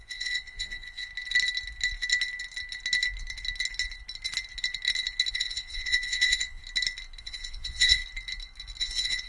Ice cubes in a cocktail glass or pitcher
Ice cubes clinking and stirring in a glass or pitcher of juice, cocktail, beer or water; carried to a garden party or in a bar.